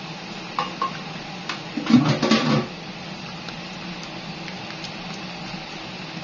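A cooking utensil clinking twice against a pan, then about a second of clattering and scraping as it stirs a thick stew, over a steady low hum.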